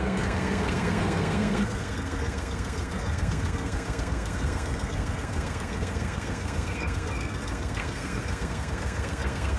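South Western Railway Class 455 electric multiple unit drawing into the platform, then standing with a steady low hum and rumble from its equipment. The louder approach noise ends abruptly about one and a half seconds in; two short high beeps sound about six and a half seconds in.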